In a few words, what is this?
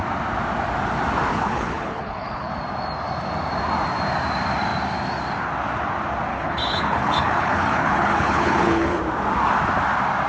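truck horn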